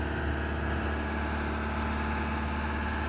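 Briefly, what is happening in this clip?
Diesel engine of a Genie Z-135/70 boom lift running steadily at an even speed while the boom is swung and lowered.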